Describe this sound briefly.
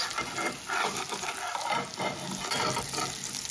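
Eggs sizzling and crackling as they fry in a small pan.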